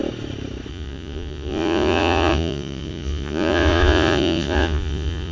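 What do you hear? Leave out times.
Small off-road vehicle engine running as it rides a rough dirt trail, its revs rising and falling several times, with scraping, clattering and a few sharp knocks from the bumpy ground.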